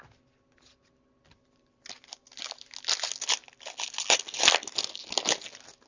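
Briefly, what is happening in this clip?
Wrapper of a hockey card pack being torn open and crinkled. A few faint ticks of cards being handled come first.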